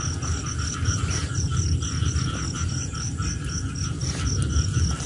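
Insect chirping in a steady, even pulse, about five chirps a second, high-pitched, over a low rumble.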